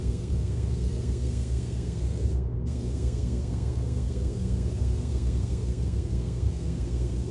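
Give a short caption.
Compressed-air spray gun hissing steadily as it sprays quartz glass coating onto a car's paint, over a steady low hum.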